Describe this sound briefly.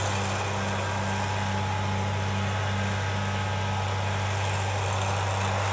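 White 2-135 Field Boss tractor's Caterpillar 3208 V8 diesel engine running steadily while the tractor drives through the field. It gives a deep constant drone with an even pulsing beat.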